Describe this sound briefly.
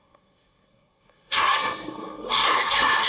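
Beagle barking loudly.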